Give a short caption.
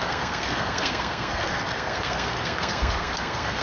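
Steady rain of a windy shower falling, with fine drop ticks throughout.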